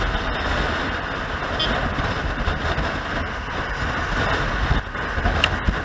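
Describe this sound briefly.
Wind rushing over the microphone of a moving motorcycle, with engine and road noise underneath, loud and steady.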